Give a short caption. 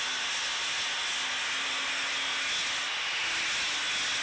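Angle grinder with a solid-backed BCM fibre disc grinding the face of a damascus steel bar flat, running loudly and continuously, its motor note wavering slightly as it is pressed into the steel.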